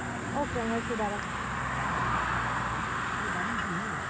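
Highway traffic passing close by: a vehicle's tyre and engine rush swells to a peak a little past halfway and then eases off. A steady low hum runs underneath.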